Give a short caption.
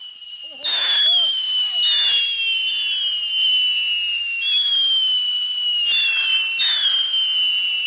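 A whistling firework going off on the ground: a run of shrill whistles, about eight of them, each starting with a sharp burst and sliding slowly down in pitch, overlapping one another.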